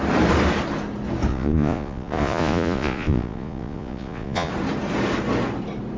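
Rustling of flocked artificial Christmas tree branches being handled and moved, with a few knocks; the loudest is a sharp thump about one and a half seconds in.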